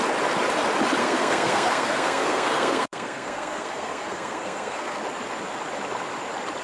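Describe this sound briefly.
Shallow, fast-flowing river rushing over stones.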